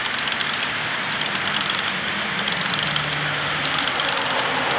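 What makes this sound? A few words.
model train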